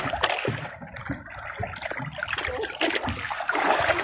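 Choppy waves splashing and slapping irregularly against the hull and outrigger of a small outrigger boat.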